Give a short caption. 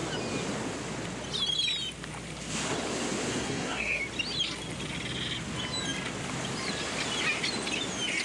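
Ocean surf breaking and washing up a sandy beach in repeated swells, with short scattered bird calls over it.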